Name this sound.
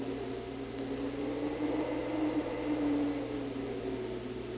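film soundtrack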